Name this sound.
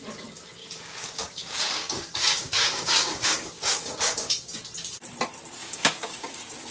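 shower sprayer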